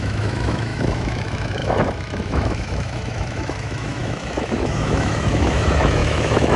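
Quad bike (ATV) engines running as they ride across sand dunes, a steady low hum that grows louder toward the end.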